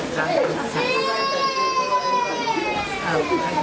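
Chatter of many people in a hall, over which a child's voice cries out in one long high note from about a second in, falling slightly in pitch before it stops near the end.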